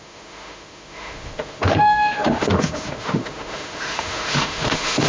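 Getting into a car: the car door is opened about one and a half seconds in with a sudden clatter and a brief steady tone, then a sharp click and a run of knocks and rustles as people climb in.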